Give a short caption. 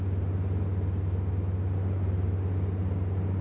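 Cabin noise inside a Saab 2000 turboprop airliner in flight: a steady low propeller drone from its two turboprop engines over an even rush of air, unchanging throughout.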